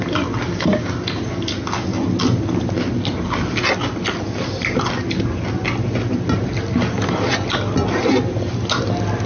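Chewing of jeera rice mixed with dal makhni, eaten by hand, with irregular wet mouth clicks and smacks over a steady low hum.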